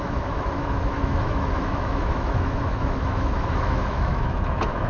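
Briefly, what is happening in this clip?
Steady wind rumble on a moving action camera's microphone, with a faint, even hum underneath.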